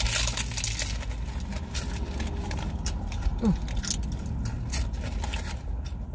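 Close-up eating sounds: a crunchy taco shell being bitten and chewed and paper food wrappers rustling, heard as a run of irregular small crackles and clicks. A steady low rumble runs underneath, and a short hummed 'mm' comes about halfway.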